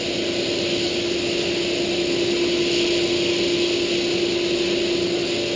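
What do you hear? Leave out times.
Steady machine hum from operating-room equipment, with one constant mid-pitched tone over an even noise and no breaks.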